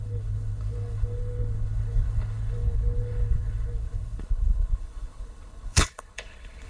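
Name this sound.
air rifle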